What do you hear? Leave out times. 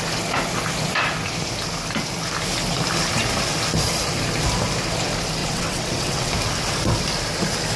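Mutton pieces and ground spices frying in a non-stick wok with a steady sizzle.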